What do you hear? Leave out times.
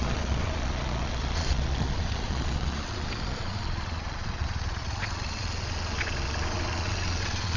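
BMW R1200 GS flat-twin (boxer) motorcycle engine running on the road, with a heavy low rumble.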